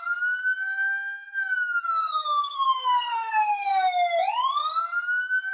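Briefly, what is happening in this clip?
Fire truck siren wailing: the pitch climbs quickly.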